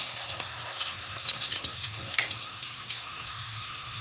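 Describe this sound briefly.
Potato samosas deep-frying in hot oil in a kadai: a steady sizzle.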